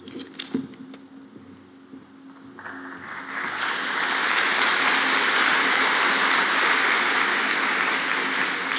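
A large audience applauding, the clapping swelling in about three seconds in, holding steady, and fading away near the end. A faint steady hum runs underneath.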